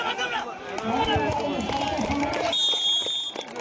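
Many voices shouting during a kabaddi tackle, then a single steady, high referee's whistle blast a little under a second long, about three seconds in, marking the end of the raid.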